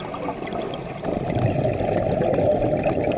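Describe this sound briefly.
Muffled underwater bubbling and gurgling from a scuba diver's regulator exhaust.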